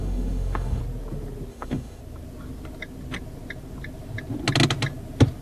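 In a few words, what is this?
car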